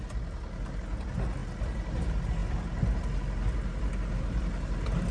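Truck engine running as the vehicle drives over a rough track, heard from inside the cab as a steady low rumble that grows slightly louder.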